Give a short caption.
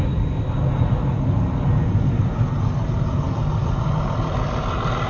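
A 1:20.3-scale model of a 1927 Brill Model 55 railcar running along garden-railway track.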